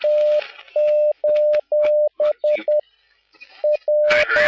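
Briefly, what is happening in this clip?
Morse code from an amateur radio station: a single steady beep keyed in long dashes and short dots.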